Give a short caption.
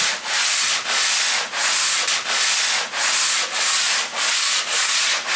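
Hand sanding with sandpaper on polyurethane-coated, cherry-stained wood, smoothing out imperfections between finish coats.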